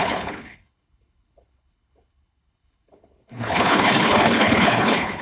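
Brother overlocker (serger) stitching a seam through knit fabric, running in two spurts: one that stops about half a second in, then a steady run of about two seconds starting past the middle.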